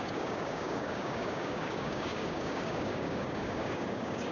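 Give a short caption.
Surf breaking and washing up a sandy beach, a steady rush of noise.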